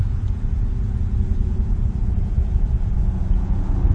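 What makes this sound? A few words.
rumble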